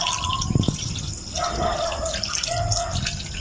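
Vinegar being poured from a large plastic jug through a plastic funnel into a plastic jerrycan, running and splashing in several spells.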